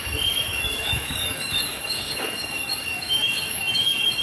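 Insects chirring steadily in the garden vegetation, a high-pitched drone made of several tones, some of them pulsing.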